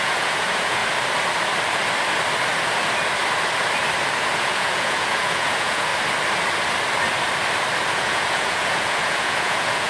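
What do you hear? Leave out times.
A steady, even rushing noise, unchanging throughout.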